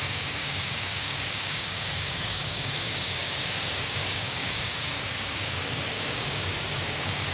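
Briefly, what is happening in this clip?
Gravity-feed paint spray gun hissing steadily as compressed air atomises a coat of candy blue paint.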